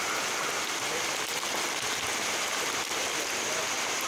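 A big pot of country-chicken masala gravy boiling, a steady bubbling hiss with a few faint pops.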